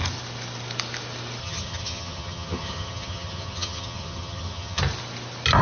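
Papery garlic skins crackling with small faint clicks as cloves are peeled by hand, over a low steady hum. About five and a half seconds in, a louder knock and scrape on the wooden cutting board as the knife is taken up and the skins are swept off.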